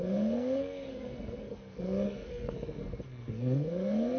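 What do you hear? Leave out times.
BMW M240i's turbocharged straight-six being revved at a standstill, a dozen or so quick blips each rising and falling in pitch.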